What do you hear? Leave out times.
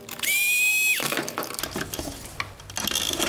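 Cordless electric screwdriver driving out four screws in turn.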